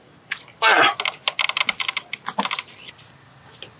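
A man's short cry about a second in, followed by a fast run of short, clipped vocal sounds lasting about a second and a half.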